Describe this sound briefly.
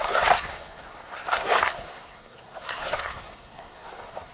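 Small waves lapping at a shallow, reedy lake shore.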